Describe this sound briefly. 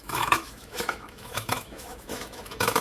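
Scissors cutting through corrugated cardboard.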